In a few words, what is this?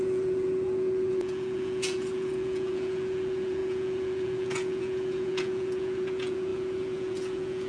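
foundry work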